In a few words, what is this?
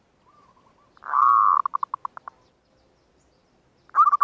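zebra dove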